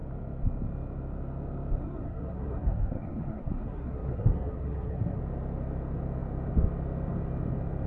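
A vehicle's engine running steadily on the move, a low hum with a few brief knocks scattered through.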